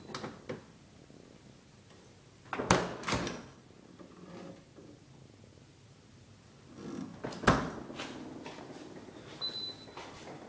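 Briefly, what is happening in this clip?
Side-by-side refrigerator doors being opened and shut: three sharp thumps.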